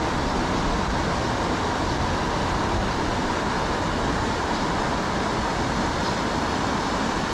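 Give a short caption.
Steady, even background noise with a faint high hum running through it and no distinct events.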